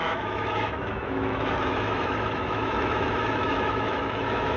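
Heavy lorry running at motorway speed, its air horn held in a long blast over the steady engine.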